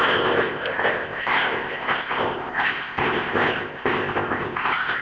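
Plastic beer crates full of glass bottles being heaved and set down onto a wooden pallet: repeated thuds and knocks with bottles clattering in the crates, over a continuous rattle.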